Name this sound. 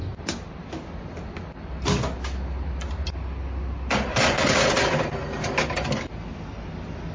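baking tin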